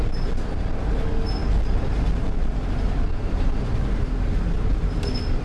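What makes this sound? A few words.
bus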